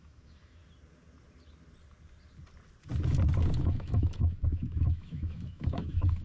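A hooked largemouth bass thrashing at the surface close to the kayak. About two and a half seconds in, a sudden run of splashing and irregular knocks begins and keeps going as the fish is fought.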